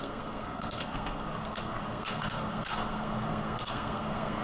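Computer keyboard and mouse clicking: about a dozen sharp clicks at irregular intervals, over a faint steady low hum.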